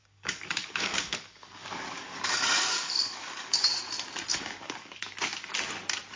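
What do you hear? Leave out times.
Dry dog kibble poured from a bag into a stainless steel bowl.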